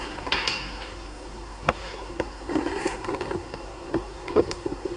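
Small plastic Kinder Surprise toy pieces handled in the fingers, with a few scattered light clicks and taps and soft rustling.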